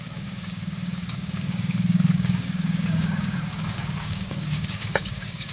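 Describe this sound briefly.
Bottle gourd being cut into thin strips against a boti blade: irregular crisp cutting clicks.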